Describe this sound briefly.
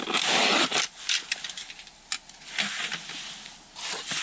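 Irregular rustling and crinkling, broken by many sharp clicks and snaps.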